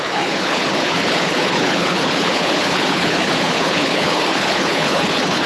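Heavy tropical downpour: rain falling hard as a steady, loud hiss that does not let up.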